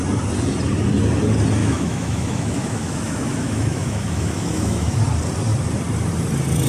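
Steady road traffic noise, cars running past a junction.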